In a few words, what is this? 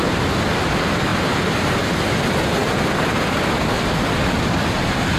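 ocean waves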